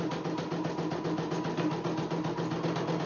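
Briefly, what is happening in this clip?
CNY E900 computerized embroidery machine stitching, its needle working rapidly over a steady motor hum.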